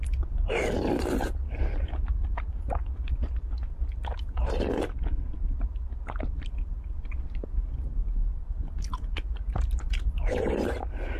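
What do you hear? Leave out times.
Close-miked eating.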